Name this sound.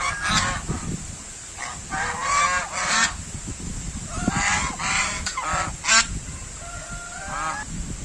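goose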